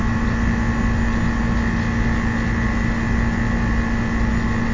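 Steady room background hum with a constant low tone and a fainter higher tone, unchanging throughout; no other events.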